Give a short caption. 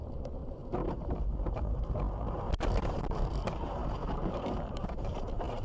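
Car heard from inside the cabin, with a steady low rumble of road noise.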